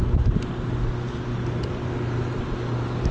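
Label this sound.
wind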